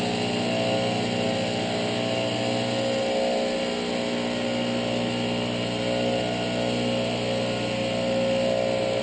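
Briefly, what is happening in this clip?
Backpack leaf blower engine running steadily at high throttle.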